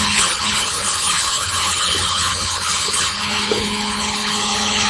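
Steady low electrical hum, with a second steady higher tone joining about three and a half seconds in.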